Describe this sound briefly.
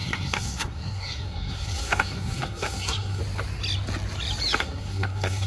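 Chickens clucking: many short calls falling in pitch, repeating irregularly over a steady low hum.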